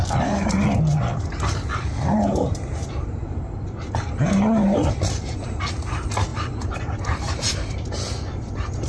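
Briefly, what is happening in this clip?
Two dogs, a husky puppy and a doodle, play-growling as they tussle over a rope toy.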